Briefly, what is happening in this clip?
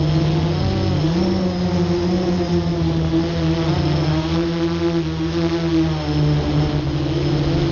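Motors and propellers of a camera-carrying model aircraft, heard from its onboard camera: a steady hum of several pitches that waver down and up several times during the flight.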